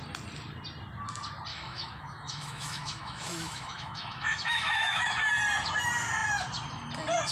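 Rooster crowing in the background: one long crow about four and a half seconds in and further arching calls near the end.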